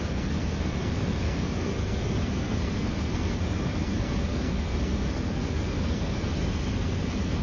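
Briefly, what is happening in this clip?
Cessna 152's four-cylinder Lycoming engine and propeller running steadily in flight, heard inside the cabin together with a steady rushing noise.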